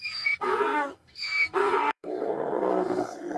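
Donkey braying, two hee-haw cycles in which a high wheezy note alternates with a lower one. Then, from about two seconds in, a camel gives a long, rough groaning roar that fades near the end.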